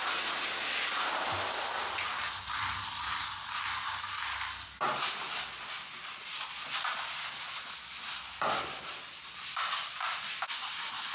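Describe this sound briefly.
Hose spraying water onto a stainless steel bulk milk tank.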